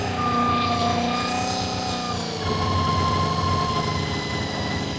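Honda VFR400 NC24's V4 engine running steadily at a raised idle while its carburettors are synchronised, the note stepping down slightly about two and a half seconds in as a balance screw is turned. Turning the balance screws raises the revs, so the idle has to be wound back down.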